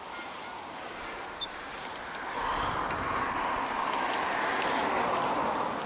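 A car overtaking on the road, its tyre and engine noise swelling from about two seconds in, loudest near the end, then easing off, over a steady background hiss.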